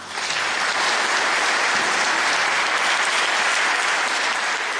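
Audience applause breaking out just after the last chord dies away, then dense, steady clapping.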